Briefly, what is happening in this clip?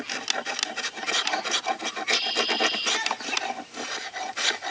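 Spokeshave shaving down a wooden hammer handle held in a shaving horse.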